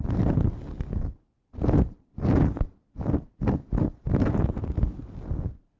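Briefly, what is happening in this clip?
Long acrylic nails and fingertips scratching and rubbing fast through hair in a vigorous scalp massage, in irregular bursts of scratchy rustling broken by short silences.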